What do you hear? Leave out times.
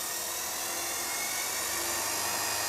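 Record Power Coronet Herald wood lathe running up to its top speed of about 1055 rpm on the first belt step: a steady, quiet whine that rises slowly in pitch and grows a little louder. The noise comes from the DC motor's cooling fan and the poly-V belt drive; the motor itself is nearly silent.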